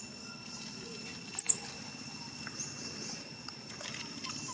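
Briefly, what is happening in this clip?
Outdoor ambience among a troop of long-tailed macaques: a steady high buzz over a low hum.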